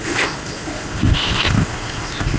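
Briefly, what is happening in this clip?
Cooked fish being handled and pulled apart on a corrugated metal sheet.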